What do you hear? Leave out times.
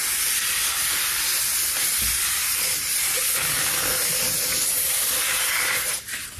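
Paper towel rubbing over a hawthorn burl and epoxy resin vase on a wood lathe, wiping on a finish.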